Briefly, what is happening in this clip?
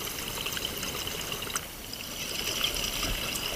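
Scuba diver's regulator breathing underwater.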